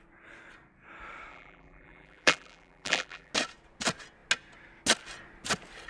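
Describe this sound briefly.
A series of sharp cracks and snaps, each with a short ringing tail.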